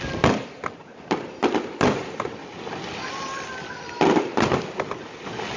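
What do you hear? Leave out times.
Aerial fireworks shells bursting.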